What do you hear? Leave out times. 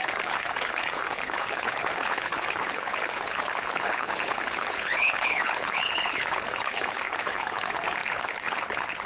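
Crowd of spectators applauding steadily.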